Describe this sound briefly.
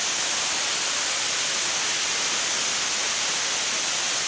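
Steady, loud rush of airflow over a wing-mounted camera in jet flight: an even, hissy wind noise that does not change.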